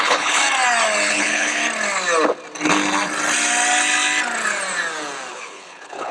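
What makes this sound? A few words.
blender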